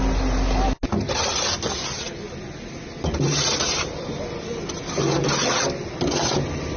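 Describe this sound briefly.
Hand hoes scraping soil and rocks off a steel trolley bed, in repeated irregular strokes with soil sliding and falling.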